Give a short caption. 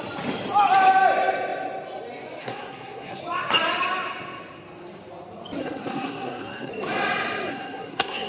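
Badminton rackets hitting a shuttlecock in quick rallies: sharp, repeated strikes with echo from a large hall.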